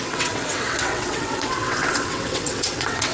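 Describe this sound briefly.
Sabudana papad deep-frying in hot oil: a steady sizzle with many sharp crackles and pops as the papad puffs up.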